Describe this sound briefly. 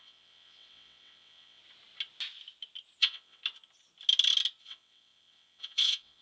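Sharp metallic clicks and short rattles of the sump plug and tools as the drain plug is refitted under the car.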